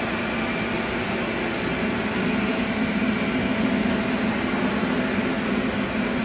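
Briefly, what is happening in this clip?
Robot vacuum cleaner running, a steady mechanical hum with a faint higher whine. It grows a little louder.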